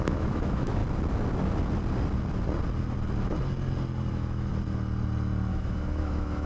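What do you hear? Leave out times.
Royal Enfield Continental GT 650's parallel-twin engine running through a Red Rooster performance exhaust at road speed, heard from the rider's seat. Late on, the engine note dips sharply, as at a gear change, and climbs again.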